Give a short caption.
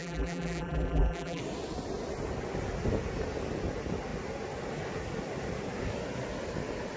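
Steady rush of water from an artificial waterfall, slowly growing louder, with wind buffeting the microphone.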